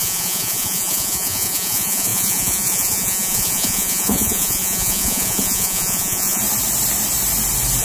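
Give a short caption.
Steady hiss of steam, which the cook puts down to a pressure cooker venting beside a pan of octopus, shrimp and mushrooms simmering down in sauce.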